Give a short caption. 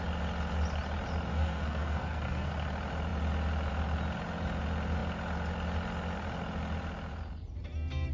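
Tractor engine running steadily with a low hum.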